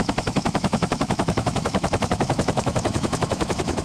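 Helicopter rotor blades chopping in a steady, fast beat of about eleven thuds a second.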